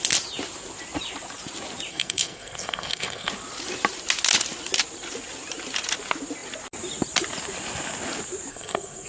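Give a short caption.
Dry sticks and twigs snapping and clattering as firewood is broken and piled by hand, with a handful of sharp cracks scattered through.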